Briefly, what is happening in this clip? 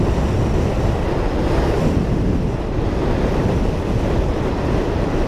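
Wind rushing over the microphone of a moving motorcycle, with the bike's engine running underneath at a steady road speed.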